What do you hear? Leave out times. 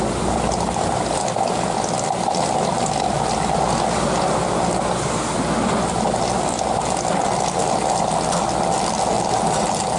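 Water bubbling and running steadily in an aquarium tank.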